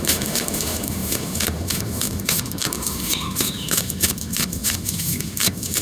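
Moonology oracle cards being shuffled by hand: a fast, irregular run of card snaps and flicks.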